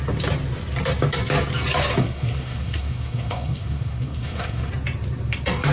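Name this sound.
skimmer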